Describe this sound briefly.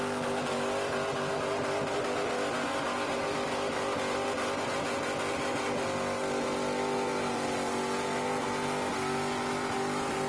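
An old Daimler sedan's engine held at high revs through a sustained burnout, its rear tyres spinning against the pad. The engine note stays steady, wavering only slightly in pitch.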